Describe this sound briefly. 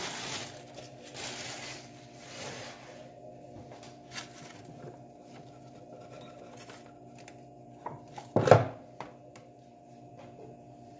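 Unboxing handling noises: plastic packing rustling, with light clicks and knocks as a ceramic cup and a small plastic coffee maker and its cord are handled on a stone countertop.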